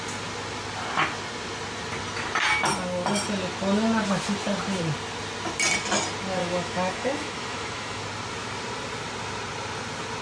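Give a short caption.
A metal spoon clinking against a ceramic gravy boat and plate.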